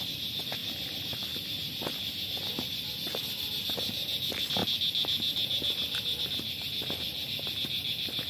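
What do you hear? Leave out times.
Evening chorus of insects, a steady high-pitched trilling buzz.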